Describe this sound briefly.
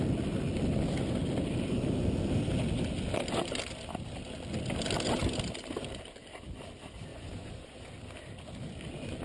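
Wind rumbling on the microphone of a mountain bike racing downhill, with the tyres rolling over a dirt trail and a few knocks from the bike over bumps.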